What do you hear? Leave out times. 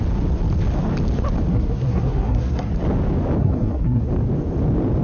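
Loud, steady wind buffeting the microphone, with water rushing and spraying past an inflatable banana boat being towed at speed over the sea.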